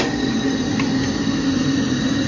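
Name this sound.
gas burner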